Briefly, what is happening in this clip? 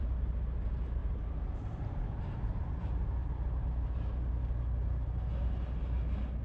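Steady low rumble of big truck engines idling.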